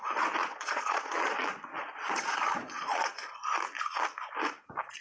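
Ice chunks crunching between teeth, close to a clip-on microphone: a dense, irregular run of crunches that thins out near the end.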